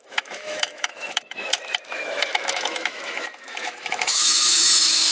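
A steel chisel tapping and scraping on hardwood, a run of irregular clicks and knocks. A little over three and a half seconds in, a steady high hiss starts up.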